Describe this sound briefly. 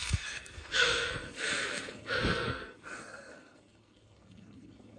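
A person breathing hard right at the microphone.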